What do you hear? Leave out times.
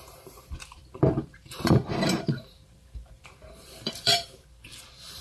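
Eating at a table: a metal fork clinking and scraping on a ceramic plate of rice, with chewing. There are a few sharp knocks.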